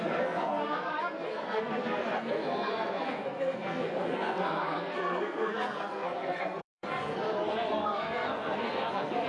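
Many voices chattering at once in a large hall, a steady babble of crowd talk with no single clear speaker. The sound drops out completely for a split second about six and a half seconds in.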